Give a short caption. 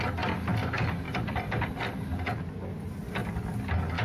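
Sand and stones pouring from a hydraulic excavator's bucket into the steel bed of an Isuzu Elf dump truck.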